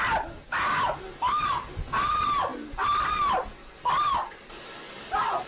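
A person screaming over and over: about six loud, high-pitched screams, each rising and falling in pitch, roughly one a second, followed by a steady hiss near the end.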